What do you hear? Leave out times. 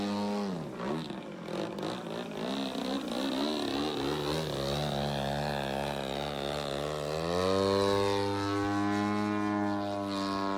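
RC model airplane's motor and propeller running overhead.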